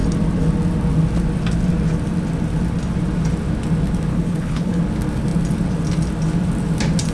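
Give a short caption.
Fish sizzling as it grills over briquette coals, with scattered sharp pops and clicks over a steady low hum.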